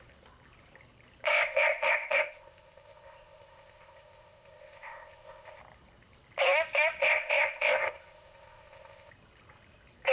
Green House Hostel, Puli Township - Frogs chirping
Frogs chirping, at the Hostel
Zoom H2n MS+XY
Puli Township, Nantou County, Taiwan, 28 April 2015